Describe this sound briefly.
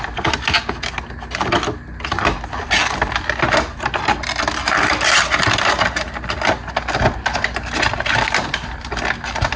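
Hands handling small plastic items and packaging.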